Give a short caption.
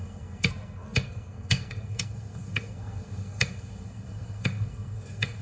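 Kitchen knife slicing carrot and baby corn on a wooden chopping board, each cut ending in a sharp tap of the blade on the board: about ten taps at an uneven pace. A steady low hum lies underneath.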